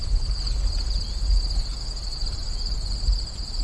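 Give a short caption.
Steady chorus of field insects, a continuous pulsing high trill.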